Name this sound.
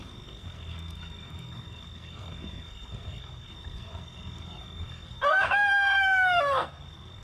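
rooster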